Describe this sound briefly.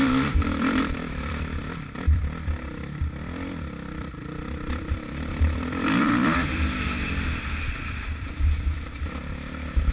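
Motocross bike engine revving up and down repeatedly as it is ridden around a dirt track, heard from a helmet-mounted camera, with occasional sharp knocks and clatter.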